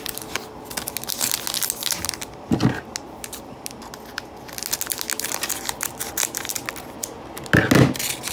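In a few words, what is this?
foil wrapper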